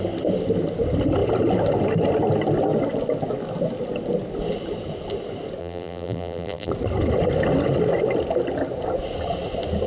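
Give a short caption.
Scuba diver breathing through a regulator underwater.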